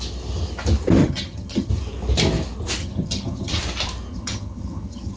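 Soft knocks and rustling close to the microphone, the loudest knock about a second in: handling noise of a phone held against a dog's fur and a cloth hoodie.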